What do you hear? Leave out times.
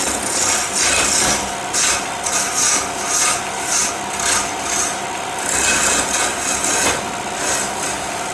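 A hand-held chisel cutting a spinning wooden spindle on a wood lathe: a hissing scrape that comes in uneven spells with short lulls, over the steady hum of the running lathe.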